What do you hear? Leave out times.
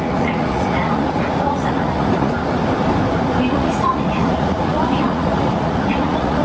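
Steady hum and whir inside the cab of an electric train standing still, its onboard equipment running, with scattered faint clicks.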